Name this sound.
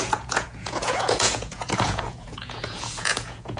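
cardboard box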